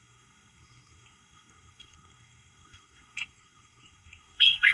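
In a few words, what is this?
bulbul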